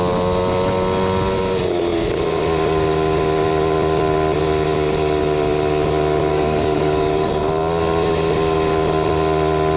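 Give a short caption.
Kawasaki KLX300R's single-cylinder four-stroke engine running under the rider. It pulls up through the revs with a pitch dip at each gear change and holds steady at cruising speed between.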